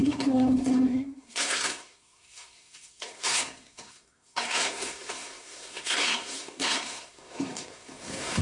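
Notched trowel scraping and spreading tile adhesive across the back of a ceramic wall tile, in a series of separate strokes, with a dull knock near the end. A voice speaks briefly at the start.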